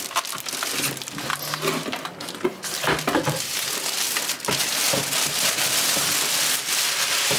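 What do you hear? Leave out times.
Thin plastic bag rustling and crinkling loudly as a humidifier is lifted out of its cardboard box and unwrapped, with a few knocks of cardboard and plastic.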